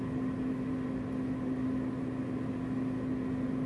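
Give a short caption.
Steady background hum: one constant low tone over a soft, even hiss, unchanging throughout.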